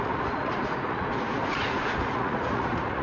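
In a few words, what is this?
packing tape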